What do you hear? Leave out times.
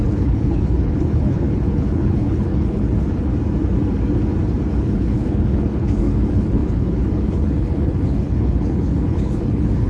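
Steady in-flight cabin noise of an Airbus A320-214, a dense low rumble of airflow and CFM56 engine drone heard from a window seat inside the cabin, with faint steady tones above it and no sudden events.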